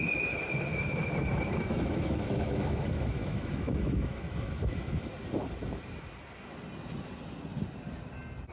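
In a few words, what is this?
train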